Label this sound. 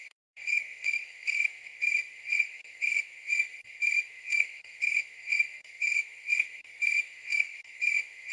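insect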